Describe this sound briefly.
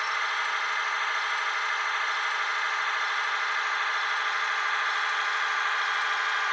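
DCC sound decoder in an N gauge Class 156 Sprinter model playing the unit's diesel engine sound through its small onboard speaker, so the sound is thin with little bass.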